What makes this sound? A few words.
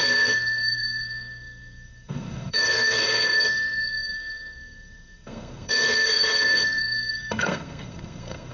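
telephone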